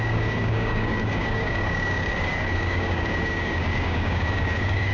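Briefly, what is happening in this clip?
Boeing 747-200F freighter's jet engines running at low power: a loud, steady high whine over a rushing roar.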